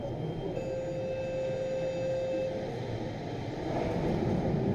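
VAL 208 automated rubber-tyred metro train standing in the tunnel: a steady hum and rumble from its equipment. A clear steady tone sounds for about two seconds, and the sound swells louder near the end.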